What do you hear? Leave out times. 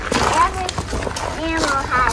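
Footsteps crunching on a gravel trail, with a child's voice calling out faintly a few times.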